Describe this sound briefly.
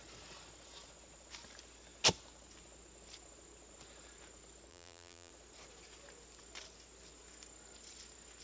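Scattered sharp knocks from a long steel bar tamping soil around a wooden post set in its hole.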